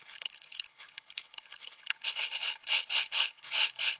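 Stretchy knit fabric rubbed and slid across a sewing machine's bed by hand, heard as short scraping strokes. The strokes come in two groups of about three a second in the second half, with scattered light clicks before them.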